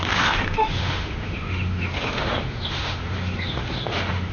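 A flock of chickens clucking, many short calls overlapping, with a brief burst of rustling near the start and a sharp click near the end.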